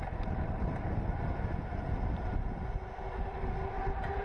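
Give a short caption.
Fat knobby bicycle tyre humming on asphalt at speed, a steady pitched drone that drifts slightly with speed, under heavy wind rumble on the fork-mounted camera's microphone.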